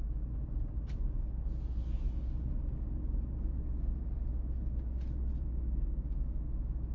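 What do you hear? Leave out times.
Pickup truck driving slowly, heard from inside the cab: a steady low rumble of engine and tyres, with a few faint ticks.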